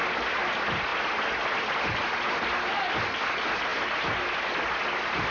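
Dense hand clapping from the flamenco rumba, with a low thump about once a second under it and a brief vocal call about three seconds in.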